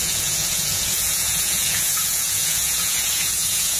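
Ginger-garlic and spice paste frying in hot oil in an aluminium kadai, a steady sizzle, as chopped tomatoes go into the oil.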